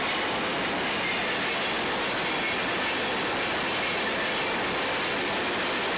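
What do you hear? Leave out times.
Union Pacific manifest freight train's cars, covered hoppers and tank cars, rolling steadily past close by, the wheels clattering over the track, with a thin, faint wheel squeal.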